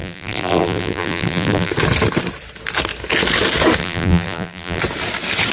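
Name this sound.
shrink wrap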